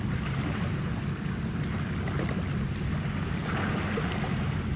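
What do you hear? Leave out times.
Steady low drone of a passing naval tanker's engines, mixed with wind and water noise, with a few faint high chirps.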